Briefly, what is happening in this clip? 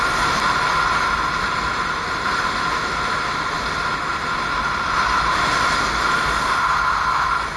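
Can-Am Outlander Max ATV running steadily while driving over dune sand, with wind buffeting the microphone.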